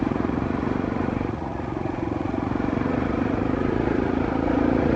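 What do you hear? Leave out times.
Kawasaki KLX140G trail bike's small single-cylinder four-stroke engine running under way on a dirt trail.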